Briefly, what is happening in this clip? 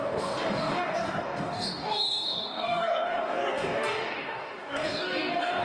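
A basketball bouncing on a hardwood gym floor in live play, mixed with players' voices, all echoing in a large hall. The impacts are short, sharp and irregular.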